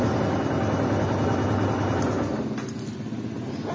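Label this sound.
motorcycle engine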